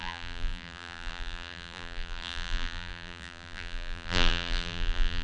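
Ice skate blades gliding and scraping on rink ice under a steady low rumble of air on the camera's microphone, with one sudden, louder scrape about four seconds in.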